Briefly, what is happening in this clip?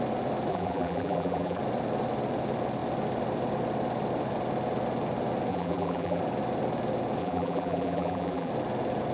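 Two washer-dryers, a Hotpoint WD440P and a Hoover Nextra, running side by side with a steady mechanical hum that holds an even pitch and level, with no rise or fall in speed.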